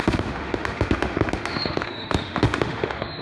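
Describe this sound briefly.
Fireworks and firecrackers popping and banging without pause, many overlapping sharp cracks near and far.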